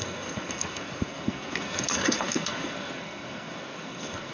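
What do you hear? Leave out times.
Small hard clicks and rattles of gear being handled inside a kayak's storage hatch, in scattered bunches.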